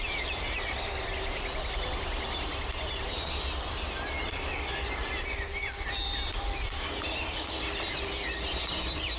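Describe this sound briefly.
Several wild birds singing together, with many short chirps and trills overlapping throughout, over a steady low rumble.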